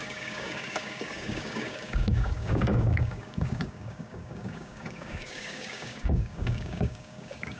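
Bumps and knocks of handling on a bass boat's deck at the live well as a bass is put in, loudest in a cluster of thumps about two seconds in, with two sharper knocks near the end. A faint steady hum runs underneath.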